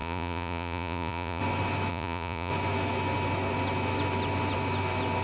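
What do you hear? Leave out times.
Steady hiss and low hum with a few constant tones.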